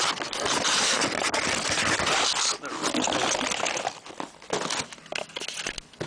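Cardboard box and packaging rustling and scraping as the contents are pulled out by hand, loudest for the first three seconds, then scattered clicks and knocks.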